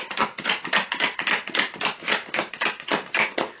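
A deck of tarot cards being shuffled by hand: a fast, even run of light card flicks, about eight a second.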